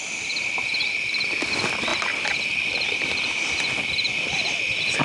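Footsteps hurrying through grass and brush with clothing and gear rustling, and a sharper knock near the end. Behind them, a steady high insect chorus with short chirps repeating at an even pace.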